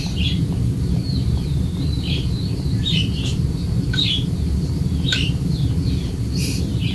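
Newborn corgi puppies squeaking: short, high chirps scattered every half second to a second, one drawn out into a brief glide, over a steady low hum.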